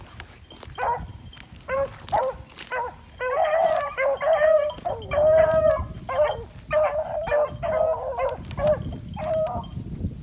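A pack of beagles baying on a rabbit's trail, several hounds giving voice at once in overlapping drawn-out cries. The cries are sparse at first, pile up thickly from about one and a half seconds in, drop away briefly a couple of seconds before the end, then start again.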